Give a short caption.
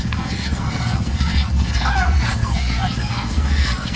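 A flock of Muscovy ducks and chickens feeding, with many short scattered calls over a steady low rumble.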